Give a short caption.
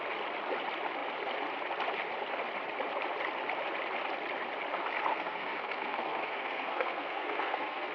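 Small rocky stream running over a low cascade: a continuous, even rush and splash of running water.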